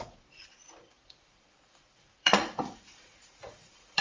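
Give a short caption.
Kitchen handling sounds around a pan and a bowl.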